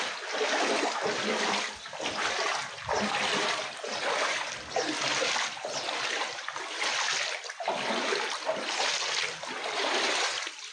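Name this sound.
footsteps in water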